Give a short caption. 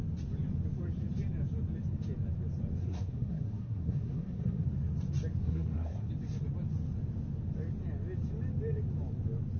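Pesa Foxtrot tram running at speed, heard from inside the passenger cabin: a steady low rumble of the running gear on the rails.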